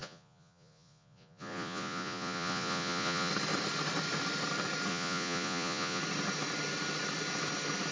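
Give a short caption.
A few clicks.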